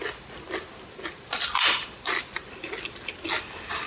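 Crunching and chewing of Pringles potato crisps in the mouth: scattered short, crackly crunches, loudest about one and a half seconds in.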